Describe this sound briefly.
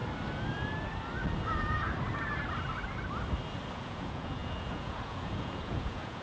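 Wind buffeting the microphone, an uneven low rumble over steady outdoor hiss.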